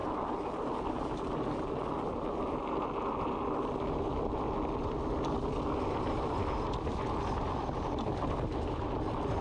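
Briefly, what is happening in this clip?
Steady rushing noise of a fat bike being ridden.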